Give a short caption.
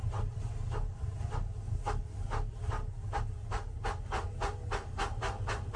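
Small live-steam locomotive chuffing as it pulls away.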